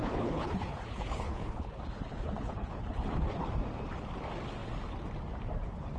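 Wind buffeting the microphone over sea water washing against a boat, a steady rushing noise.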